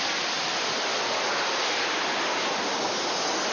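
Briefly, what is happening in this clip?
Steam-hauled passenger train running in and past, a continuous loud rumbling rush with no clear beat.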